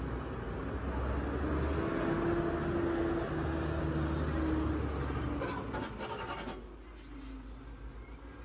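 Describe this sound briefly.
Diesel engines of heavily overloaded dump trucks running under load on a steep grade, with the engine pitch rising and falling. Short sharp air-brake hisses cut in several times.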